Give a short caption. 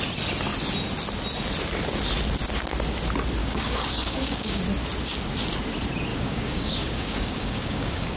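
Puppies moving about over dry leaves and grass.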